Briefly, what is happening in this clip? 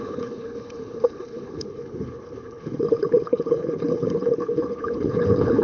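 Underwater sound picked up by a scuba diver's camera.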